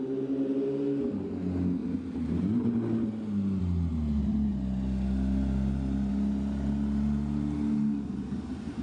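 Porsche 911 GT3 flat-six engine revving up briefly, then falling in pitch as it eases off. It then runs steadily at lower revs for a few seconds before changing near the end.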